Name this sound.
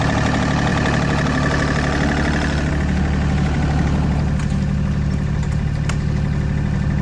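diesel generator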